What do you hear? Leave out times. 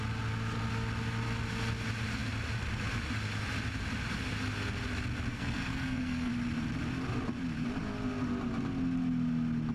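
1965 Shelby Cobra's Ford V8 at racing speed, heard from the open cockpit. The engine note climbs under acceleration, drops at gear changes and lifts, and climbs again several times, over a steady rush of wind and road noise.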